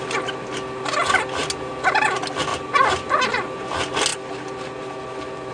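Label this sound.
fabric rustling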